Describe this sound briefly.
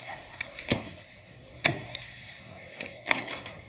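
Irregular clicks, taps and small knocks of hands and a screwdriver working on a TV main board.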